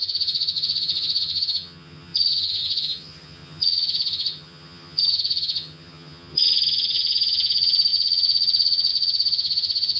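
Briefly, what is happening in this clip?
Katydid (belalang kecek) stridulating in a repeating pattern.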